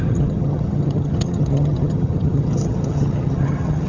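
A few scattered laptop keystrokes clicking over a steady low room rumble, as a line is typed into a document.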